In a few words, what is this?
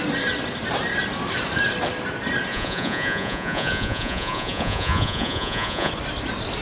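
bird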